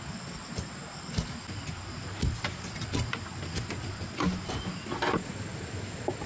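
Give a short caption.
Irregular sharp knocks and clacks of bamboo being worked by hand, as poles are cut and split slats are fitted into a coop wall. Under them runs a steady high insect drone.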